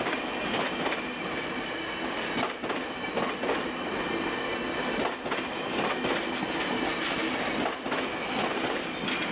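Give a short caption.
VIA Rail stainless-steel passenger cars rolling past over a constant rumble.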